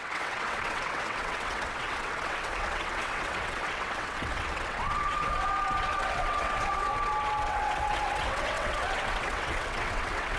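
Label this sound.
audience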